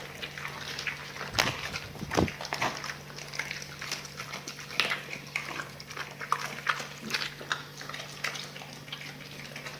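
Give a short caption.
Pit bulls chewing raw duck necks: wet, irregular crunching with many sharp cracks as the neck bones break.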